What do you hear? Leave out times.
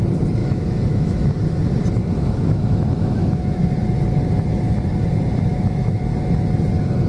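Steady cabin noise inside a Boeing 777-200LR in its climb after takeoff: a deep rumble of its GE90 turbofan engines and rushing air.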